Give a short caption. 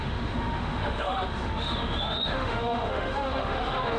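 An off-road 4x4's engine running steadily at low revs as the vehicle crawls slowly through soft dirt, with a crowd's voices and shouts over it.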